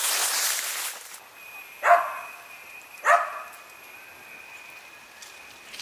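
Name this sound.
dog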